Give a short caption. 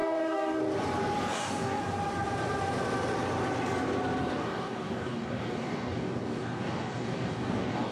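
Norfolk Southern GE AC44C6M diesel locomotive's air horn sounding four chord blasts, long, long, short, long: the grade-crossing signal. Between the blasts the approaching train grows steadily louder.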